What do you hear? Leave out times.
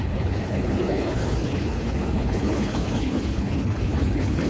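BNSF double-stack container train's well cars rolling past at speed: a steady heavy rumble with wheel clatter, broken by a few brief sharp high-pitched squeals or rattles.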